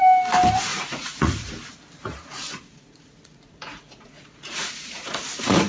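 Cardboard box lid lifted off a flat-packed tabletop and the plastic wrap handled. There is a brief high held squeal at the start, then a few knocks and rustling, and a louder knock near the end.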